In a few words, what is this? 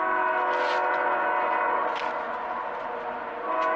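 train horn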